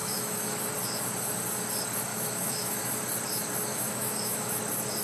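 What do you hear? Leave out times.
Chorus of singing insects.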